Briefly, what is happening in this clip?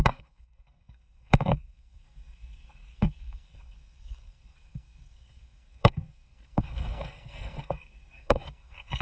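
Water slapping and sloshing against a small boat's hull in irregular surges, with wind on the microphone and several sharp knocks against the boat.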